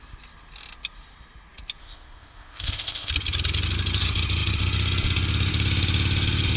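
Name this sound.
motorcycle engine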